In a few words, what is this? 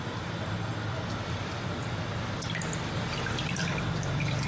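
dripping water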